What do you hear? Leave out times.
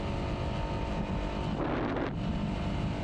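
Heavy wind noise buffeting the GoPro's microphone over a 125cc motorcycle's engine running under way.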